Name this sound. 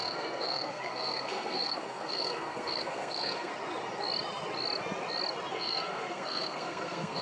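cricket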